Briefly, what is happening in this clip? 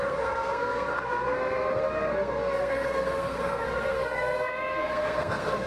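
Several race motorcycles at high revs, their engine notes overlapping and wavering up and down in pitch as they go through a corner.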